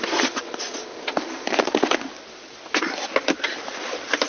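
Plastic pet carrier being handled by hand: scattered clicks, taps and scrapes of hard plastic, with a brief scratchy rattle around one and a half seconds in and a sharp click just before three and a half seconds in.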